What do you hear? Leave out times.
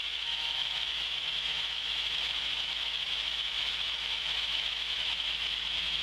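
Reciprocating saw fitted with a diamond grit blade, running steadily and grinding through a glass block window.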